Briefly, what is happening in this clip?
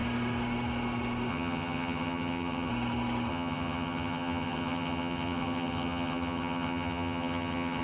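Emco Maximat V10 metal lathe running steadily at about 315 RPM, a constant hum with a high whine over it, as the cutting tool turns down a 2-inch metal bar.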